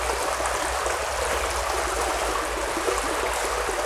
Lithuania, Radeikiai, river in the tube
small river in the tube under the road. some low tones heard - its traffic of distant magistral road